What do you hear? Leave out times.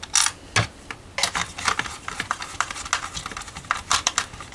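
Small screwdriver driving screws into a plastic handheld tool case, with irregular light clicks and taps as the screwdriver, screws and plastic housing are handled.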